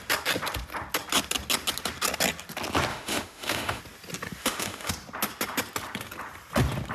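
Crusty tandoor-baked Uzbek flatbreads clicking and tapping against each other and the table as they are handled and stacked: quick, irregular light knocks, with a duller thump of a loaf set down about six and a half seconds in.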